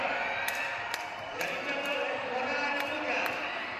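A man's voice commentating on the race, with a few sharp clicks over it.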